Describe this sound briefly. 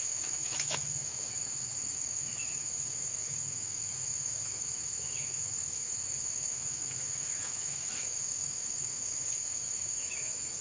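Steady, high-pitched chorus of insects, with a few faint short clicks or splashes.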